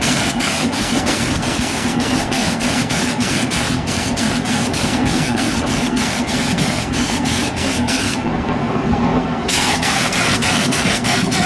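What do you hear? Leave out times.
Compressed-air paint spray gun hissing as it sprays, cutting out briefly a few times when the trigger is let go.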